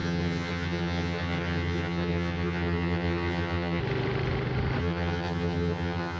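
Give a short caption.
Motorcycle engine running steadily while riding, with wind and road noise on the microphone.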